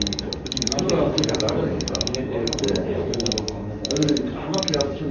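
The drag of a 2021 Shimano Ultegra C2000S spinning reel clicking as line is pulled off the spool by hand. It comes as a series of short bursts of rapid clicking, about one burst every two-thirds of a second.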